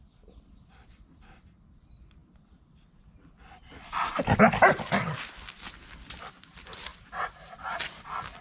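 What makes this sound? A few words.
dog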